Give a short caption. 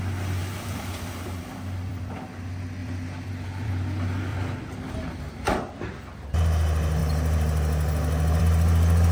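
Heavy diesel engine of earthmoving machinery running, its pitch dipping and rising as the load changes.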